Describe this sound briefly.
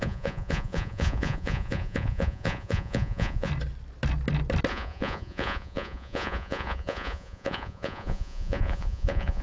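Wooden pestle pounding black peppercorns in a deep wooden mortar.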